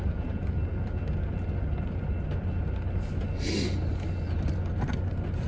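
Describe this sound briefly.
Steady low rumble of an idling vehicle engine, heard from inside a parked car.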